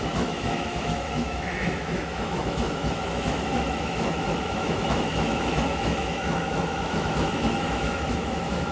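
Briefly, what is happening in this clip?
Taiwan Railway EMU900 electric multiple unit pulling out of the station: a steady whine of several tones over the rumble of wheels on the rails.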